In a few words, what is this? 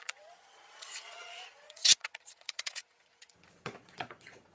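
cordless drill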